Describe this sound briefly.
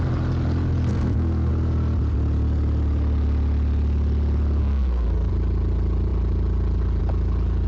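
Side-by-side UTV engine running loud and steady while driving across a field.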